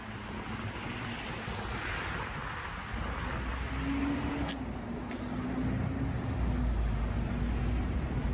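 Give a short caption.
City street traffic: vehicles passing on the road with a continuous hiss of tyres and engines.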